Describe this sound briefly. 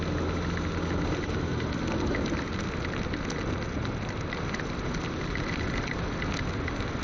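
Motorcycle on the move: a steady rush of wind and road noise over a low engine hum, with many light ticks scattered through it.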